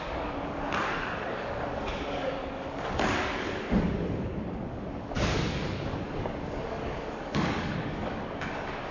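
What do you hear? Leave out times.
Inline hockey in play on a plastic-tiled rink: skate wheels rolling and sticks and puck clattering on the tiles, with irregular sharp thuds scattered throughout.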